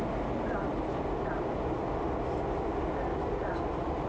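Lisbon Metro train running, a loud, steady rumble heard from inside the carriage.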